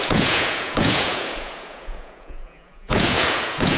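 Four gunshots in two pairs, the second pair about two seconds after the first, each shot followed by a long echo rolling away through the woods.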